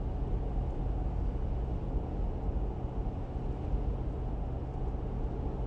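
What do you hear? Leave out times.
A car driving steadily: an unchanging low rumble of engine and road noise with a constant low hum.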